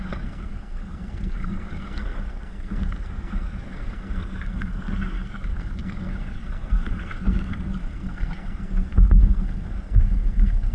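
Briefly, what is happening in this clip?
Kayak paddling across choppy water: small waves splash and slap against the kayak's hull.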